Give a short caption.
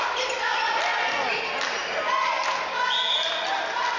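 A basketball bouncing on a hardwood gym floor during play, under the steady talk of spectators in the gymnasium.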